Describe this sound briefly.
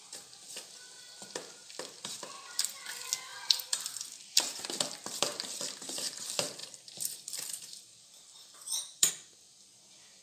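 A spoon stirring and scraping through thick banana batter in a bowl as flour is mixed in, with irregular clinks of the spoon against the bowl.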